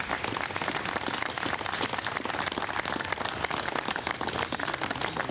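A group of people clapping: steady, dense applause.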